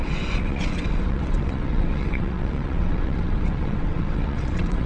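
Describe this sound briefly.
Parked SUV's engine idling with the air-conditioning blower running, a steady low drone inside the cabin.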